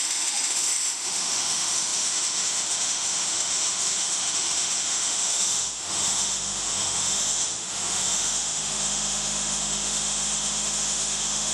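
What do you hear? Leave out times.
Caterpillar 3406B inline-six diesel power unit running just after start-up.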